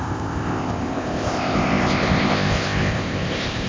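Ocean surf breaking on a sandy beach, the wash building about a second in and easing slightly toward the end.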